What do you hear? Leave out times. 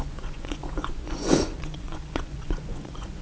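Close-up mouth sounds of a person biting and chewing a turkey sausage, egg and cheese bagel sandwich: many small wet clicks.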